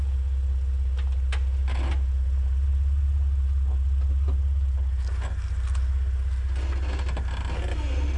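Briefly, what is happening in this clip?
Jeep Wrangler engine running at a slow rock crawl, a steady low rumble with scattered knocks as the tyres and underbody meet rock.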